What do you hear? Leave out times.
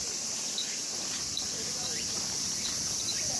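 A steady, high-pitched drone of an insect chorus from the surrounding trees, with faint short chirps and a couple of soft taps.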